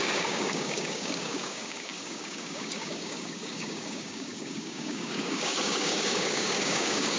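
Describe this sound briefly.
Small ocean waves breaking on a sandy shore and washing back.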